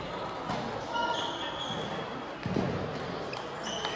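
Table tennis balls clicking off bats and the table, with short shoe squeaks on the hall floor and one louder thud a little under three seconds in, all echoing in a large hall.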